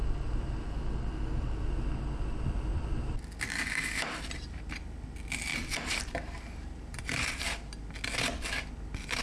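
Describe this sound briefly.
Kitchen knife slicing and chopping a red onion on a plastic cutting board.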